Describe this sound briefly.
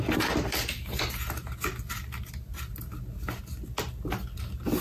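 A sheet of printer paper being folded and creased by hand on a tabletop: a string of short crinkles, rustles and soft taps.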